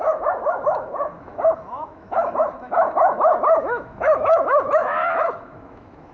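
A dog barking in quick runs of short, high barks, about five a second, that stop about five and a half seconds in.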